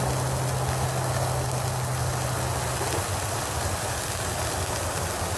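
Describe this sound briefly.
Hamburger patty sizzling in a frying pan over a small wood-burning stove.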